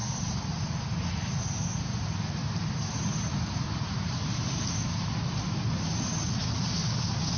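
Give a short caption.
Outdoor forest ambience.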